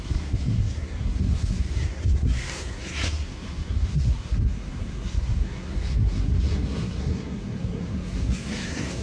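Wind buffeting the microphone: an uneven, gusty low rumble that comes and goes, with a light rustle now and then.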